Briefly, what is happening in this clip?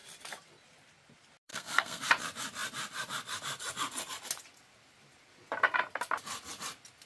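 A hand saw cutting in several bursts of quick back-and-forth strokes, with a few sharp knocks in the pauses between.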